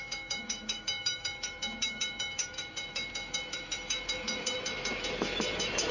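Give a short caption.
Level crossing bells ringing rapidly while the half-barriers lower.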